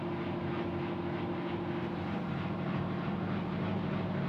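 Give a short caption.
Whirlpool FSCR90425 front-loading washing machine in its 800 rpm spin, its motor and drum giving a steady, even hum.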